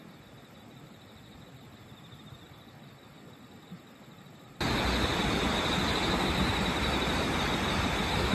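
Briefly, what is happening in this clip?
Outdoor ambience with insects trilling steadily.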